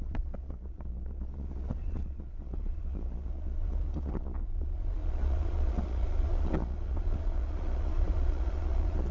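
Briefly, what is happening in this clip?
Wind buffeting the microphone on a ferry's open deck, over the steady rumble of the ship's engines.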